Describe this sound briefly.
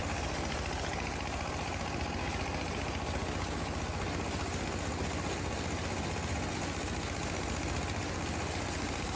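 Small single-cylinder diesel engine running steadily, driving a portable rice thresher by a flat belt, with the threshing drum spinning as rice stalks are fed into it.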